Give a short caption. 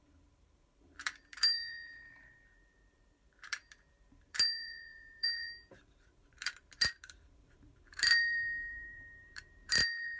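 A rusty vintage gear-mechanism bicycle bell rung by its thumb lever about a dozen times, in irregular single and double dings.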